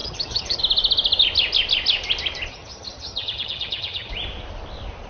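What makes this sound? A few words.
bird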